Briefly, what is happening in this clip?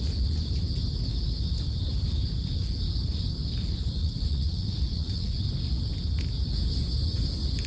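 Steady insect chorus, a continuous high-pitched chirring, over a low rumble.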